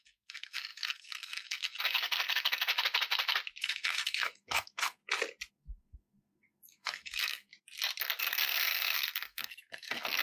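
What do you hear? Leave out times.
Small hard round candy balls pouring out of a plastic jar into a dish heaped with more candy balls, making a dense clattering rattle. The pours come as several long streams separated by short pauses, with a few single clicks in between.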